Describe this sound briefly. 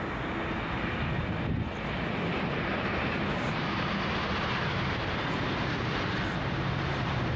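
Jet noise from a Boeing 787 Dreamliner's Rolls-Royce Trent 1000 turbofans as the airliner lands, loud and steady with a deep rumble.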